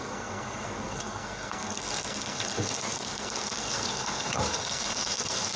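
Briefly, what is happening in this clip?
Poori paratha dough deep-frying in hot oil in a wok.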